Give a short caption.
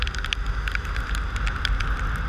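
Motorcycle ridden on wet roads in the rain, heard from a helmet-side camera: steady wind rush and a low engine rumble, with raindrops ticking on the camera.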